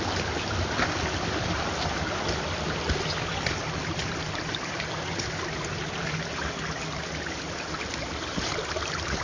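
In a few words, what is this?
creek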